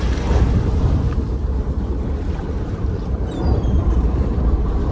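Fishing boat under way on open water: a steady low rumble mixed with wind and water noise.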